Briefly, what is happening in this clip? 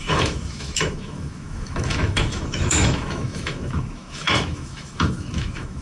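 Irregular metallic clicks and clinks of a steel roller drive chain and a hand tool being worked in a bench vise.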